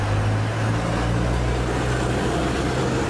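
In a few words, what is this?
road traffic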